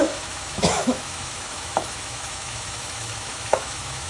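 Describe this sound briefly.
Ground chilli-and-shallot spice paste sizzling in oil in a pan while a spatula stirs it, scraping and clacking against the pan a few times.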